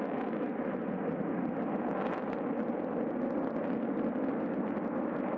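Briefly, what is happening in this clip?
Jet engine noise of a formation of fighter jets flying past.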